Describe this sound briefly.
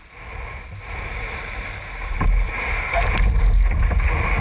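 Wind gusting over a GoPro's microphone on a kayak's deck, with small waves washing on the sand and a handful of sharp knocks on the hull or camera mount.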